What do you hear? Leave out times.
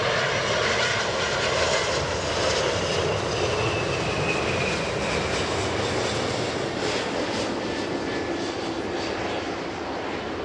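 Airbus A330-200F freighter's jet engines on final approach: a continuous rushing noise with a high whine. The noise grows louder and the whine climbs in pitch as the aircraft draws near. It is loudest as the plane passes, after which the whine drops in pitch as it moves away toward the runway.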